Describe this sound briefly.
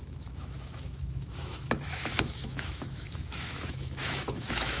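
A gloved hand digging and rustling through worm-bin bedding of castings and shredded paper and cardboard in a plastic tub, with soft rubbing and scraping.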